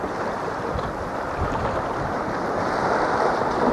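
Sea washing against the rocks of a breakwater: a steady wash of water that builds a little louder toward the end.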